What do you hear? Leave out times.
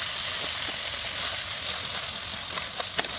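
Sliced onions sizzling in hot oil in an aluminium wok while stirred with a metal spoon, the spoon clicking and scraping on the pan.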